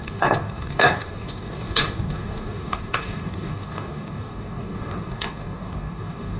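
A ceramic plate knocks down onto the countertop, the loudest two clatters about half a second and a second in. A few lighter clinks follow as a metal spatula and tongs touch the baking tray and the plate while serving the baked chicken breast.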